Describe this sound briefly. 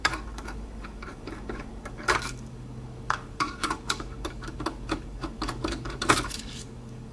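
Screwdriver backing out the small mounting screws of an all-in-one PC's power supply from its steel chassis: irregular light clicks and ticks of the bit in the screw heads and metal on metal, some in quick runs.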